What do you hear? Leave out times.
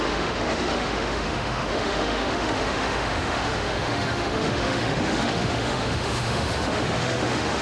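Steady, loud outdoor street din with a low hum running underneath and no distinct events standing out.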